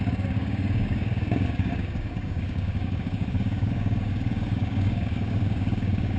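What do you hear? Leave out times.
Dirt bike engine running at steady low revs as the bike crawls over a rocky trail, with the bike rattling and knocking over the ground.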